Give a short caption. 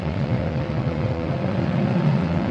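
CAT 950GC wheel loader's diesel engine running steadily under load as it pushes snow with a Metal Pless plow.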